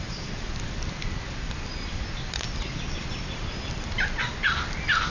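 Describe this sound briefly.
Wood campfire crackling with occasional sharp pops, over a steady low wash of surf.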